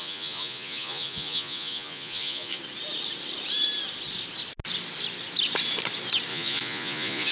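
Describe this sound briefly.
Small birds chirping and calling in short high notes.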